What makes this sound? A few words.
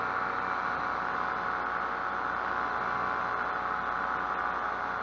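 paramotor engine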